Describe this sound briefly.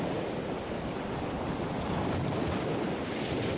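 Ocean surf: waves breaking and washing in.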